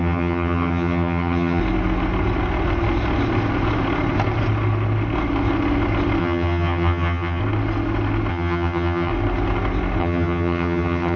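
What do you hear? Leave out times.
ATV engine running steadily while riding along a paved road, with road and wind noise.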